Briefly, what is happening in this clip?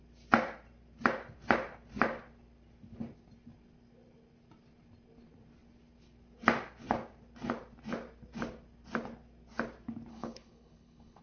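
Kitchen knife cutting through raw kohlrabi and knocking on a cutting board: four quick cuts, a pause.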